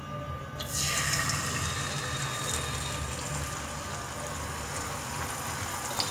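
Beaten egg sizzling in hot oil in a non-stick frying pan. The hiss starts sharply about half a second in as the egg hits the oil, then settles into a steady sizzle while the rest of the egg is poured.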